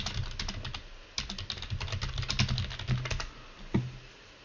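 Typing on a computer keyboard: rapid keystrokes in two quick runs, stopping about three and a half seconds in, then one lone keystroke.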